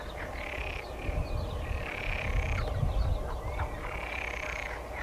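Animal calls repeated about three times, each under a second long.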